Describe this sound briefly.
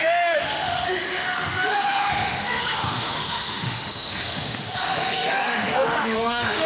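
Basketball game sound in a large echoing gym: a basketball bouncing on the hardwood court amid voices from players and spectators, with no break in the noise.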